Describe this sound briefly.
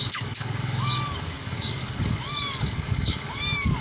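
Kittens mewing: short cries that rise and fall in pitch.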